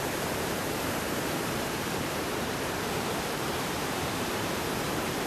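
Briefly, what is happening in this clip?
Whitewater rushing over a rock ledge drop and through a river rapid: a loud, steady rush of water.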